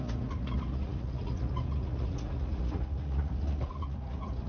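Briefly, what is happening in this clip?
Inside the cabin of a 2004 Subaru Impreza WRX STI at full effort on a dirt rallycross course: its turbocharged flat-four engine revving up and down through the gears, with gravel and mud rattling against the underbody.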